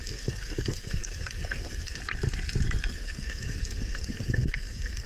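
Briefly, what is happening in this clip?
Underwater sound over a coral reef: a steady low rush of water with scattered sharp clicks and crackles.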